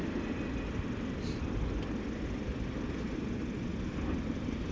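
Steady low vehicle rumble with no distinct knocks or tones.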